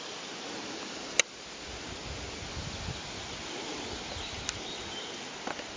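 Forest ambience: a steady, even rustle of wind in the leaves with faint bird calls. A sharp click, the loudest sound, comes about one and a half seconds in, and a smaller click about four and a half seconds in.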